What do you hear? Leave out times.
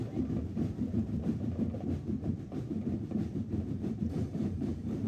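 Drum and lyre corps drumline playing a dense, steady marching beat on bass and snare drums.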